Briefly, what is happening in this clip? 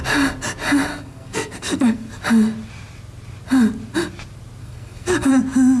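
A woman crying hard: sobbing with sharp gasping breaths and whimpers in short, uneven bursts.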